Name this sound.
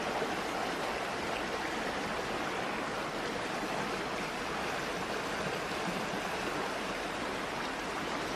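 waterfall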